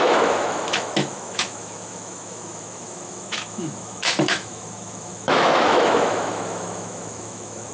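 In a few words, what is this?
rifle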